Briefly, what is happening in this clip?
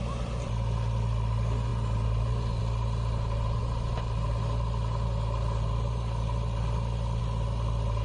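Heavy diesel engines of a JCB 3DX backhoe loader and a loaded tipper truck running steadily under load as the backhoe's bucket pushes the truck stuck in sand.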